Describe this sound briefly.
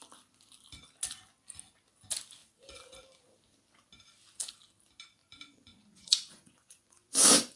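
Close-up chewing and mouth sounds of a person eating rice and fried fish by hand.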